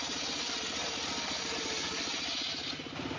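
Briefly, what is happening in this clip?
Homemade circular saw bench running steadily, its blade ripping teak planks.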